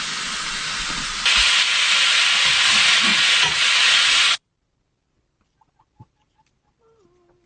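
Steak sizzling in a frying pan, a steady hiss that grows louder about a second in, then cuts off suddenly about halfway through. Near quiet follows, with a few faint ticks and a short faint call.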